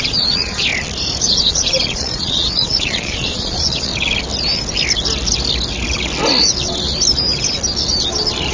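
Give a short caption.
Grasshopper stridulating, rubbing the inner face of its hind femur against its forewings.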